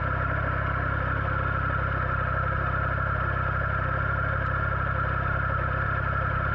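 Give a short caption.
Triumph Speed Triple 1050's inline three-cylinder engine running on the road.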